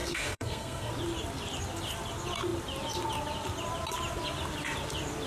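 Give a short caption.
Spoon stirring a ceramic bowl of thick dipping sauce.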